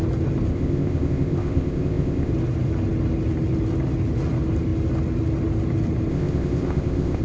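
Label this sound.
jet engine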